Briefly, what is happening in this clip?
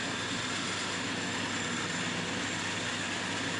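Homemade bandsaw running steadily while its blade cuts a curve through a wooden board.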